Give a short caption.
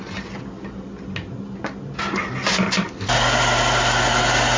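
A few light clinks and clicks over a quiet background.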